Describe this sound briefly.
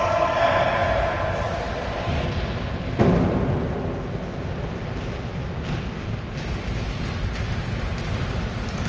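Voices talking and calling out in an echoing sports hall, over the footfalls of a group of players jogging on the hall floor.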